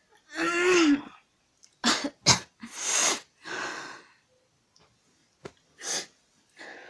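A woman's stifled laughter into her hand: a high squealing laugh about half a second in, then a run of short, sharp puffs of breath and a few fainter ones near the end.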